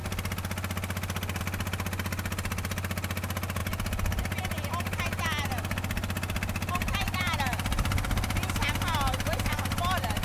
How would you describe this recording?
Small truck traveling at sea, The sound of the wind, Oysters mining truck, Very strong winds weather, Zoom H6 MS